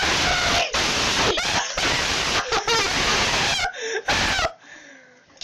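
A person screaming in a string of loud, distorted bursts of about a second each, breaking off around three and a half seconds in and starting again shortly before the end.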